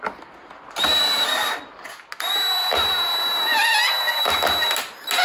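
Cordless drill driving a long screw through a foam manikin head, the motor whining in two main runs with a short stop between and a brief final burst. The screw apparently runs into another screw already in the form.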